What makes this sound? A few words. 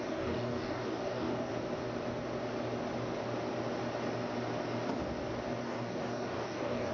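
surface grinder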